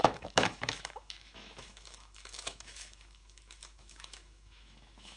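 Stamp-cleaning pad in its black plastic case being closed and set aside: a few sharp plastic clicks and rustles in the first second or so, then only faint handling sounds.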